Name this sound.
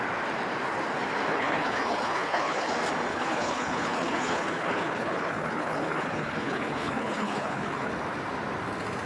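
engine noise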